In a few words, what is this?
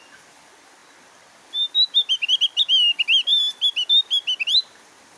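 white-eye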